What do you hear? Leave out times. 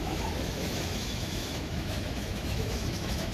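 Freight cars rolling past: steady wheel-on-rail rumble, with the clickety-clack of wheels crossing rail joints.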